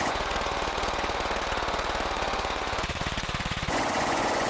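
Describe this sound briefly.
Full-auto Glock 17 9mm pistol firing one long unbroken burst, emptying a 100-round drum magazine.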